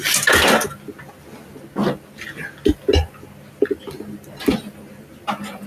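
A short breathy vocal sound near the start, then a few faint knocks and clicks of things being handled on a desk, over a low steady hum.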